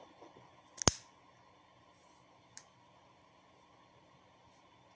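One sharp click about a second in and a faint tick near three seconds, otherwise only faint room tone.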